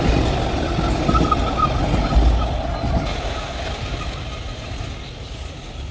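Container freight train's wagons rolling along the rails, a steady rumble that fades as the end of the train moves away.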